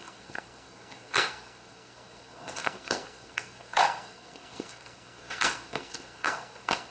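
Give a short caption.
Hands squeezing, pressing and stretching glossy green slime, giving irregular sticky clicks, pops and squelches.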